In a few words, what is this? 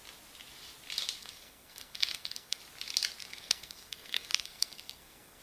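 clicks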